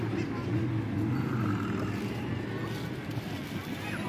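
Indistinct voices over steady, low outdoor background noise.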